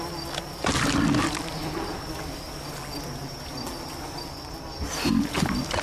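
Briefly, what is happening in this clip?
Komodo dragon gulping down a whole leg of prey, hoof and all.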